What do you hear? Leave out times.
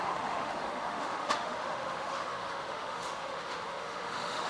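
Heavy lorries driving past at low speed, their engines and tyres swelling and fading in turn over steady traffic noise.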